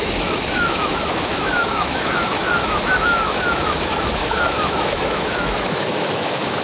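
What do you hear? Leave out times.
Steady rush of river water.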